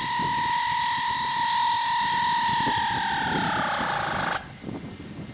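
Steady high-pitched whine of a spinning machine that starts to slow about three seconds in, falling in pitch, then cuts off abruptly.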